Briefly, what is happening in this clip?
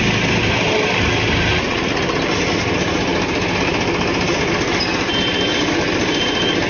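Tractor diesel engine running while driving on the road.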